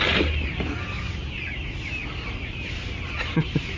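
Outdoor garden ambience with birds chirping steadily in the background. A brief louder sound comes right at the start, and another short one just before the end.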